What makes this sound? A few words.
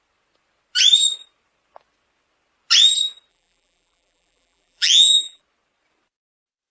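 canary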